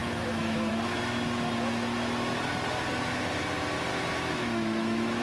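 Unimog 404's petrol six-cylinder engine held at high revs under load as the truck works through deep mud, its pitch steady with a slight dip about four seconds in.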